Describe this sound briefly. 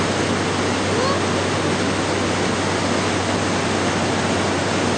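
Steady, unbroken rush of water from Maria Cristina Falls, a tall twin-drop waterfall, and the white-water rapids at its foot.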